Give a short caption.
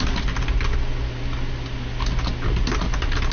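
Typing on a computer keyboard in quick runs of keystrokes.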